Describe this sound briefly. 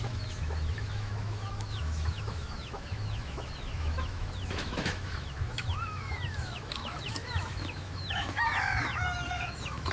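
Domestic chickens clucking around a yard.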